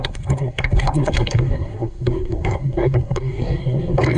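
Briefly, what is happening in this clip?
Underwater noise picked up by a handheld camera: the scuba diver's exhaled bubbles rumble and gurgle in irregular surges, with frequent sharp clicks and knocks as the camera and dive gear knock together.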